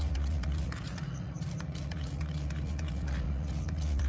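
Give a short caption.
Hand trigger sprayer being pumped over and over, with quick clicking squirts as liquid rust remover hits rusty steel. Underneath is a low hum that wavers slowly in pitch and drops out now and then.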